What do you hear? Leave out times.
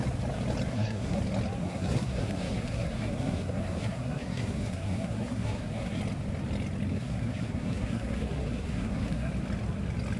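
Inboard engines of antique mahogany runabouts running at low speed, a deep steady burble.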